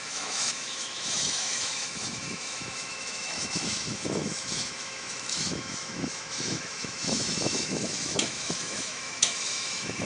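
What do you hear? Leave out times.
Bystanders' voices talking over a steady hiss, with a few sharp clicks.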